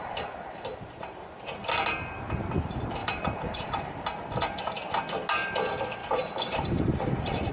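Irregular small metal clicks and clinks of a washer, lock washer and nut being fitted by hand onto a bolt through a steel light-bar bracket, with a few ringing clinks.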